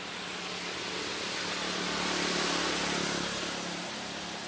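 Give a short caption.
Road vehicles passing, the noise swelling and fading.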